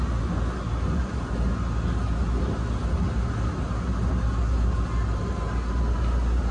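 1993 ABB N5 high-speed-line railcar running along the track: a steady, loud rumble, with a faint whine that slides down in pitch over the last few seconds.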